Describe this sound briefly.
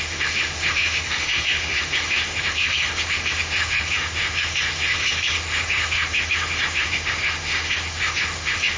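A dense, steady chorus of rapid, high-pitched pulsing animal calls, running without a break.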